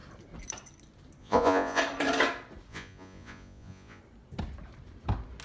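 Footsteps going up carpeted stairs, with handling noise from the phone. The loudest part is a brief burst of clinking and rustling about one and a half seconds in, followed by a few dull thuds of steps near the end.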